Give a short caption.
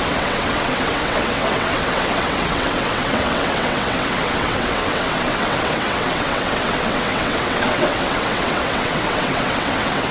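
Steady rain hiss through a thunderstorm.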